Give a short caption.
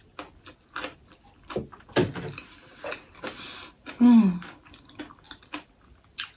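A person chewing and biting food close to the microphone: a run of small wet mouth clicks and crackles.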